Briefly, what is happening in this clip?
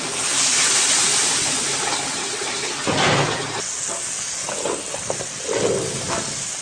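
Steam hissing from a large wok as its metal lid is lifted off.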